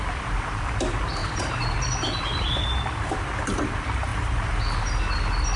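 European goldfinch giving a few short, high chirping phrases, one group in the first half and another near the end, over a steady low background hiss and rumble, with a couple of faint sharp clicks.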